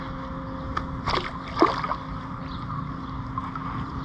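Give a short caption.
Water splashing and sloshing beside a kayak.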